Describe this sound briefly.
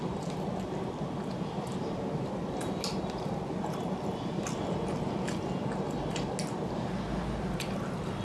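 Wet chewing and mouth smacks of someone eating rice and fish, a scatter of short clicks over a steady low hum.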